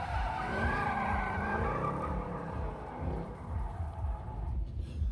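Mercedes C63 AMG drifting: its V8 engine running hard under a wavering squeal from the spinning rear tyres, which fades out near the end.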